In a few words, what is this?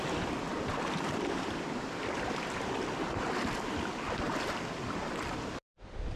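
rushing noise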